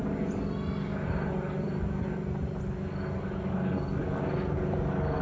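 Cessna 182 Skylane's piston engine and propeller droning overhead on departure climb: a steady hum made of several tones over a low rumble, growing louder toward the end.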